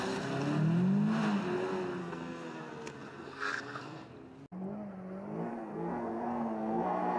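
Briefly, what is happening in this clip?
Renault Clio rally car's engine revving hard, its pitch climbing and dropping back again and again through gear changes and cornering.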